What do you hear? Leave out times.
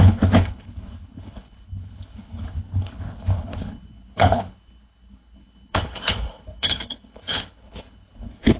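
Metal portafilter knocking and clattering as it is handled and locked into an espresso machine's group head.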